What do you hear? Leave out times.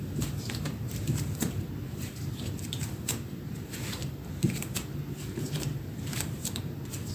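Bare feet stepping softly on a wooden parquet floor.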